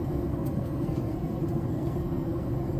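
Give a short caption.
Steady airliner cabin noise: an even low rumble and rush of air from the engines and airflow around the fuselage, unchanging throughout.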